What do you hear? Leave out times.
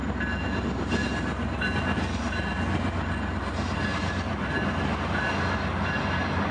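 FrontRunner diesel-hauled commuter train passing at low speed: a steady locomotive engine drone under the rumble of wheels on rail. Wheels clicking over rail joints.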